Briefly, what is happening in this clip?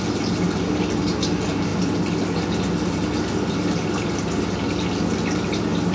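Aquarium filter running in a small turtle tank: a steady trickle and splash of water with a faint low hum.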